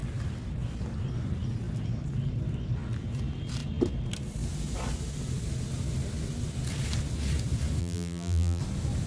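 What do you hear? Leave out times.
Gritty sand-cement mix being crumbled and poured into a bucket of water, with scattered crumbles, knocks and splashes over a steady low wind rumble on the microphone.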